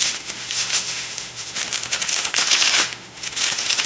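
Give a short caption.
A stack of US $50 and $20 paper bills being handled, with crisp crinkling and rustling of the notes.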